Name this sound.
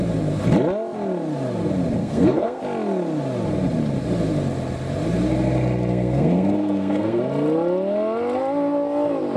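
sports car engine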